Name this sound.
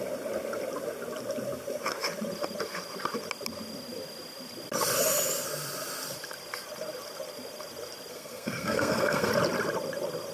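scuba regulator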